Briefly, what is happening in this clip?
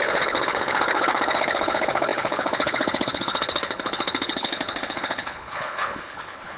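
Hydraulic breaker on a remote-controlled demolition machine hammering concrete in rapid strokes. It works in long runs that stop and restart a few times, with several louder single knocks.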